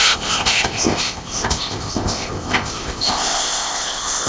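Steam tank locomotive 4277 'Hercules', a GWR 2-8-0T, moving slowly past at close range: a run of irregular sharp knocks and clanks from the engine and its running gear. About three seconds in, a steady steam hiss takes over.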